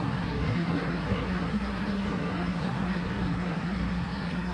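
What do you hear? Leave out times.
Diesel engine of a Liebherr LTM 1500-8.1 mobile crane running steadily under load with a constant hum while the crane moves its boom and suspended load. Faint whining tones come and go over the engine.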